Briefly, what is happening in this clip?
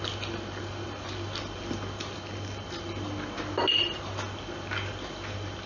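Someone eating by hand at a table: small scattered clicks and smacks of chewing.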